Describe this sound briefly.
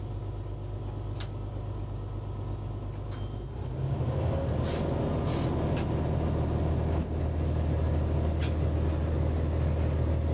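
A vehicle engine running with a steady low hum.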